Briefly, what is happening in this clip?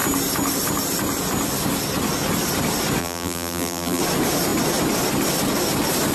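Power presses stamping plug-terminal hollow pins.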